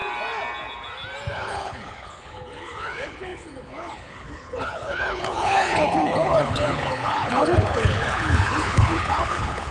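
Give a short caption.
Basketball bouncing on a hardwood gym court, with a few short high squeaks and players and spectators shouting, echoing in a large hall.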